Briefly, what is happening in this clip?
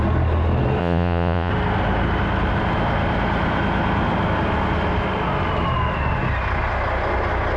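Peterbilt semi truck's diesel engine running at low speed while the rig backs up slowly.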